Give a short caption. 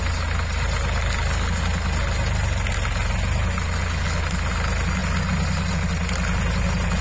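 Massey Ferguson 7250 DI tractor's three-cylinder diesel engine running steadily, driving an NRS round straw baler through its PTO as it gathers paddy straw; gradually louder as it comes closer.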